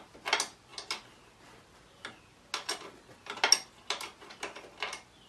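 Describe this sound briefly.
Hand tools and mounting bolts clicking, clinking and knocking irregularly as a rebuilt rear shock absorber is fitted to a pit bike.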